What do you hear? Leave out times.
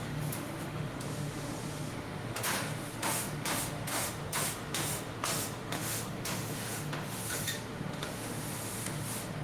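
Two steel spatulas chop and scrape a frozen ice cream mixture on the steel cold plate of a rolled ice cream machine.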